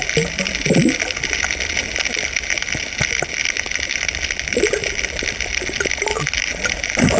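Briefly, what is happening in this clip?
Underwater sound from a camera submerged over a reef: a steady crackle of scattered sharp clicks.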